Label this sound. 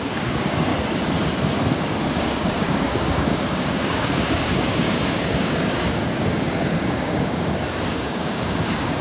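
ocean surf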